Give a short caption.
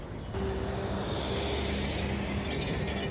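City street traffic noise.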